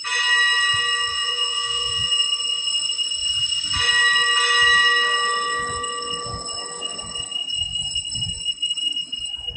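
A bell rung at the elevation of the host after the words of consecration: it is struck just after the start and again about four seconds in. Each stroke rings on in long, steady, high tones that slowly fade.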